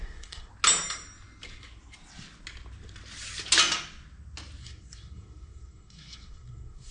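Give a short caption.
Metal clanks and clicks of a wrench working a steel bed-rail adjuster on a Wood-Mizer LT35 sawmill as the rail height is reset. There are about seven sharp knocks at irregular intervals.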